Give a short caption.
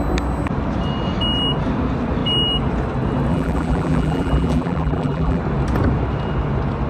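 Steady low drone of a double-deck SBB electric commuter train (Stadler KISS type) standing at the platform, its fans and converters running.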